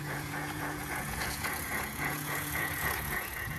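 Small electric motors of a G-scale model locomotive and its homebuilt rotary snow blower running as it clears snow from the track, a steady buzzing whine. A few sharp knocks come near the end.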